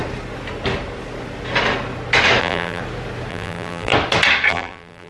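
Oven door opened and a metal baking tray slid out and set down, with a few sharp clatters about three and a half seconds in. A steady high tone starts near the end.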